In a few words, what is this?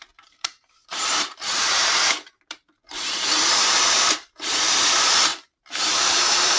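cordless drill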